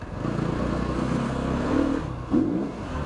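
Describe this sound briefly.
SWM RS500R single-cylinder dirt bike engine running under throttle.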